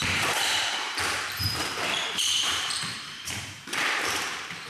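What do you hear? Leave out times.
Squash rally.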